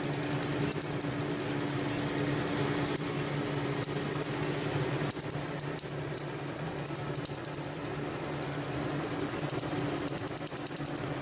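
Q-switched tattoo-removal laser firing rapid trains of sharp snapping pulses against the skin, in runs of a second or two with short breaks, over a steady low hum.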